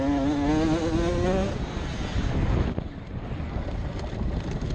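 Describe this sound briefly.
An 85cc two-stroke motocross bike's engine at racing speed.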